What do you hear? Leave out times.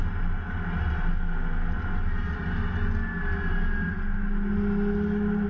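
BMW 325 race car's straight-six engine running hard at racing speed, heard from inside the cockpit, with the engine's pitch shifting as the car drives on and a low rumble underneath.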